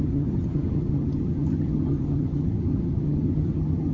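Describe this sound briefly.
Steady low rumble of an Airbus A320's engines and rushing air, heard inside the passenger cabin on final approach.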